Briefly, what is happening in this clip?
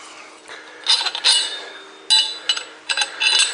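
Steel parts clinking against each other as a part is worked onto a metal shaft to test the fit: about eight sharp metallic clinks, each ringing briefly, spaced irregularly.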